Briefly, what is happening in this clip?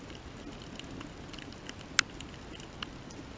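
Underwater reef ambience picked up by the camera.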